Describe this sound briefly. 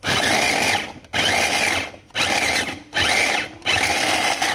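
Electric vegetable chopper pulsed in about five short bursts, its motor and blade whirring through carrots and chopping them fine.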